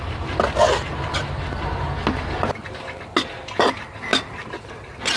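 Metal spatula scraping and knocking against a karahi (wok) while stirring wheat flour roasting in ghee, in irregular strokes. A low rumble underneath drops away about two and a half seconds in.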